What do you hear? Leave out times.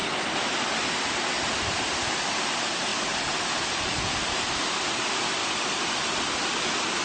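Waterfall pouring over rock ledges: a loud, steady rush of falling water.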